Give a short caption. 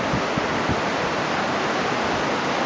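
Mountain river in muddy spate from snowmelt, rushing as a steady, even roar of turbulent water over rocks.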